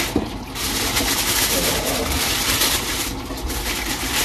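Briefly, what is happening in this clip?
Aluminium foil crinkling and rustling as it is folded and pressed around a pork belly.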